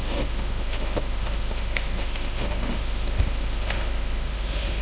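Computer keyboard keystrokes: a few scattered, irregular clicks over a steady low hum and hiss.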